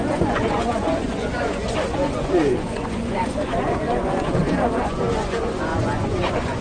Soundscapes > Urban
Calpe Market 3
spanish, street, people, market, chatter, voices, field-recording, Tascam-DR-40X